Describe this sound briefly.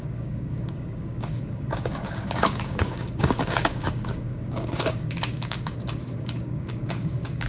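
A coffee sachet shaken, crinkled and torn open by hand.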